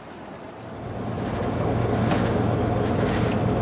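Party fishing boat's engine running, coming in about a second in and swelling to a loud, steady hum.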